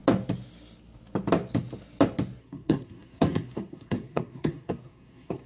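YQK-70 hand hydraulic crimping tool being pumped to crimp a lug onto a cable. Each stroke of the handle gives a sharp click or knock, often in pairs, about two or three a second.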